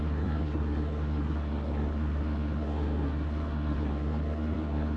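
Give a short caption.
Heavy earthmoving machine's diesel engine running steadily, a constant low drone with an even stack of engine tones that holds without revving up or down.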